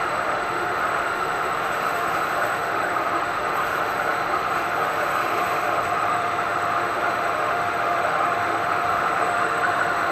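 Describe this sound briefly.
CNC milling machine's spindle running steadily while a drill bit cuts into the induction-hardened steel bedway of a Harrison M300 lathe.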